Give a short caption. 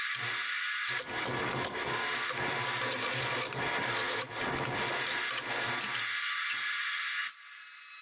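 TIG welding aluminum diamond plate.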